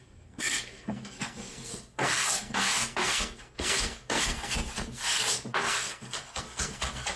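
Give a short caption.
Freshly hung wallpaper being rubbed flat against the wall with a hand-held pad, a rapid rubbing scrape.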